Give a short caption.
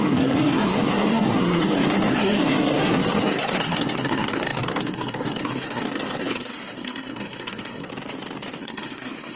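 Rocket engine roar at launch.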